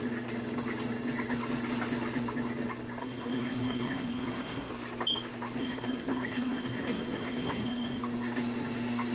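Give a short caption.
Electric pottery wheel running with a steady motor hum while wet hands press and smooth a broad slab of clay on the wheel head, making a soft wet rubbing and squelching sound.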